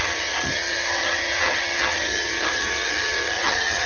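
Corded electric dog-grooming clippers running with a steady hum as they shave a dog's thick, damp coat.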